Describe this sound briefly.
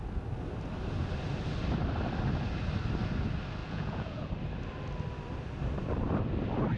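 Airflow buffeting an action camera's microphone during a paraglider flight: a loud, steady low rumble of wind.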